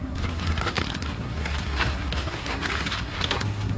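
Clear plastic bag packed with moist soil crinkling in short, irregular rustles as hands squeeze and tighten it around a fig branch.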